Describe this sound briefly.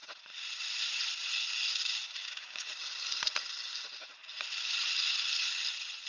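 Skis carving down a groomed piste.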